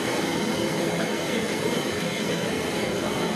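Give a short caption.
Steady low mechanical hum and rumble over a constant noisy background, unchanging throughout.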